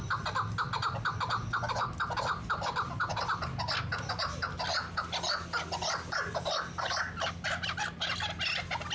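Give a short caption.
Chukar partridges calling.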